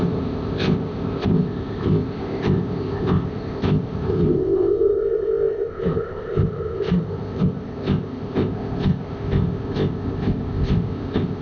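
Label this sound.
steam train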